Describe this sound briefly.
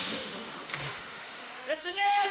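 Ice hockey play: a run of sharp knocks and bangs against the rink boards and glass, with stick clacks, over the scrape of skates.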